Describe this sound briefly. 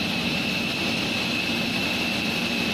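Steady jet airliner turbine noise on the apron: a continuous rumble with a constant high-pitched whine.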